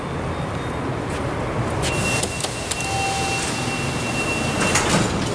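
Fujitec traction elevator doors sliding shut at a garage landing, with a few clicks and a steady high beep lasting about three seconds, over a loud, steady rushing noise.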